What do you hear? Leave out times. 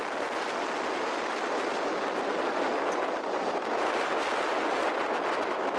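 Train running along the rails, heard from an open carriage window.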